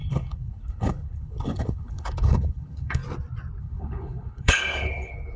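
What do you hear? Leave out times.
Steel pipe gate and its latch clanging.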